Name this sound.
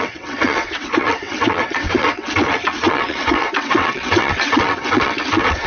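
stationary engine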